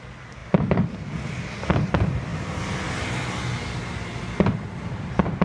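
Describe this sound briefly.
Aerial fireworks shells bursting.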